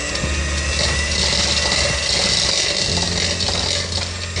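Electric hand mixer running on low, its beaters creaming softened butter and sugar in a plastic bowl: a steady motor whine with the rub and scrape of the beaters through the mixture.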